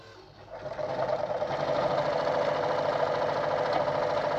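Brother Pacesetter ZU2-605 electric sewing machine starting up about a second in, then running steadily at speed as it sews a decorative pattern stitch.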